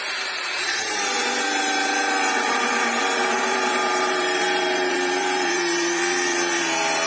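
Cordless angle grinder getting up to speed, then, from about half a second in, cutting into metal while pressed hard into the cut to load it. Its steady whine sags a little under the load between about four and a half and six and a half seconds in, without cutting out.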